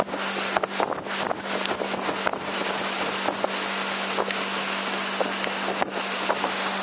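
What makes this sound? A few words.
boat motor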